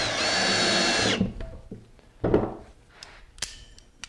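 Cordless drill/driver running for about a second and a half as it drives a screw into a pine 2x4, its pitch dipping briefly soon after it starts and then holding steady until it stops. About a second later comes a single knock, followed by a few faint metallic clicks as locking pliers are clamped onto the screw.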